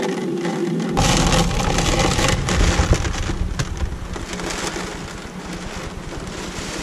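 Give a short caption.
Torrential rain and strong storm wind heard from inside a sailboat's cabin: a dense rushing hiss of rain and gusts.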